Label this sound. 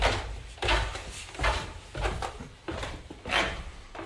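footsteps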